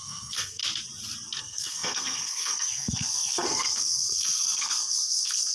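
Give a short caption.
Irregular sharp knocks and cracks of a hand blade chopping and splitting thin bamboo strips against a wooden plank, over a steady high-pitched, fast-pulsing insect drone.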